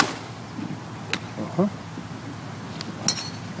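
A golf iron strikes the ball: one sharp, crisp click right at the start. About three seconds later there is a second, fainter click with a short metallic ring.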